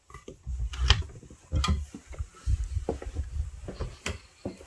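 A door being opened and someone walking through with a handheld phone: dull thuds of steps and handling, with a few sharp clicks of the door latch and handle, starting about half a second in.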